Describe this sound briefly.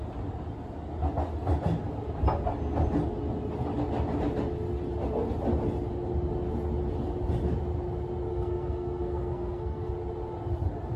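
Fukuoka City Subway 1000 series train running, heard from inside the car.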